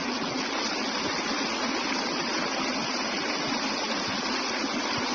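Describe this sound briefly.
Small creek cascading over rocks.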